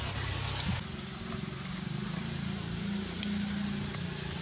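A motor vehicle's engine running steadily nearby, a low wavering hum.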